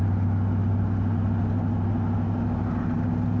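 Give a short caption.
1990 Chevy K1500's 5.7 L 350 V8 exhaust, with a muffler-only system and no catalytic converter, heard from inside the cab while driving: a steady low drone.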